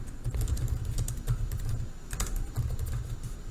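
Computer keyboard typing: a run of key clicks that come in quick clusters with brief pauses between them.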